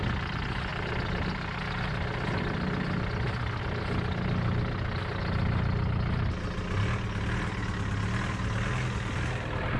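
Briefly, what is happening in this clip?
Land Rover Discovery 1's engine running steadily as the vehicle is driven slowly.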